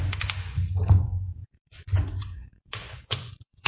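Ratcheting torque wrench clicking in short irregular runs as nuts on a motorcycle cylinder head are tightened slowly by hand.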